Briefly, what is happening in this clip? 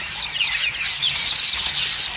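A weaver bird colony chattering: a dense chorus of many quick, high chirps.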